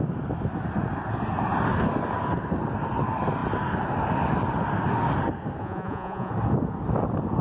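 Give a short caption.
Traffic on a busy multi-lane road, cars passing with steady tyre and engine noise.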